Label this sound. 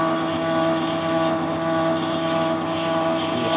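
lathe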